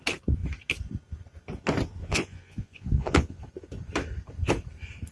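Irregular light knocks and clicks with soft thumps, a few each second: handling noise from a hand working close to the camera on the van roof.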